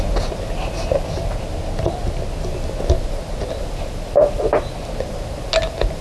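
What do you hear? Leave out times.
Small metal motorcycle fork parts clinking and tapping against each other as they are handled and wiped.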